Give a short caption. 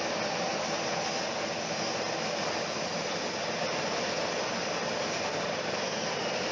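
Dry-coffee huller driven by a small engine, running steadily while dried coffee beans are fed through and hulled.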